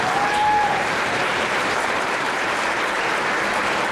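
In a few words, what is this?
applause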